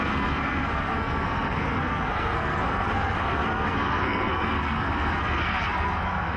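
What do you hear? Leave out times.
Steady rumble of distant road traffic, with a few faint bird chirps now and then.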